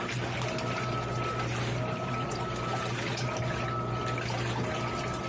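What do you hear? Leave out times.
Electrolux LAI17 17 kg top-load washing machine agitating a load of towels in low-level rinse water: water sloshing and churning over a steady motor hum.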